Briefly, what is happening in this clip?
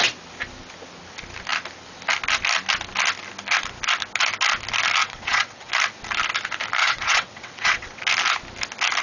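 A 3x3 Rubik's cube being turned rapidly, its plastic layers clicking and clacking in quick bursts.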